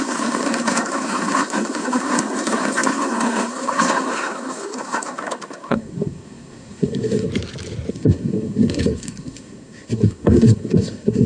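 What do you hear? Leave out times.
Tap water running steadily into a stainless-steel sink while leek stalks are rinsed by hand. It stops abruptly at a cut.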